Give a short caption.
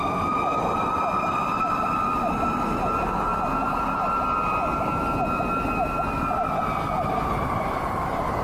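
Fire engine pulling out.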